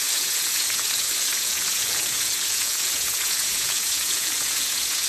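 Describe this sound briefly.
Chicken pieces frying in hot oil in a large metal wok.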